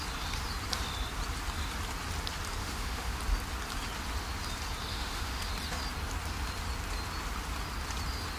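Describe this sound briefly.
Nature-sound recording of steady rainfall.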